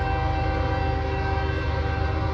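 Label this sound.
train horn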